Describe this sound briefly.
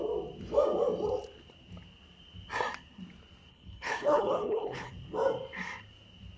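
Dog barking in several short bouts with pauses between them, over a steady high-pitched tone in the background.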